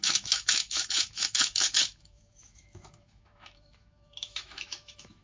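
A small spice container worked by hand, clicking rapidly and evenly about five times a second, then stopping about two seconds in, followed by quieter handling with a few faint clicks near the end.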